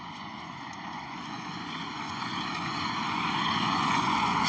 Sound effects > Vehicles
car passing 16
car, vehicle